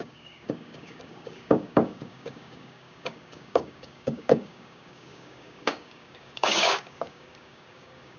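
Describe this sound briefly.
Wooden hand rammer thumping molding sand down in a wooden flask: about a dozen irregular knocks.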